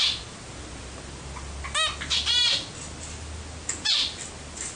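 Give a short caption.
Three-week-old zebra finch chick calling: short repeated calls, a dozen or more in irregular bunches with gaps between them.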